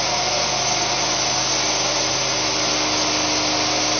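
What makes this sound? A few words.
bandsaw mill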